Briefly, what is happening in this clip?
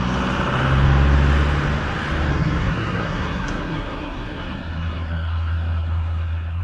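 A motor vehicle passing on the road.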